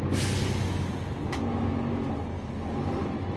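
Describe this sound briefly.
Inside a 2011 NABI 40-SFW transit bus: its Cummins ISL9 diesel engine running steadily.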